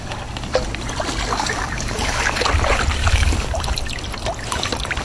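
Water splashing and trickling as a hooked fish is brought alongside a kayak and scooped out in a landing net, water draining from the mesh.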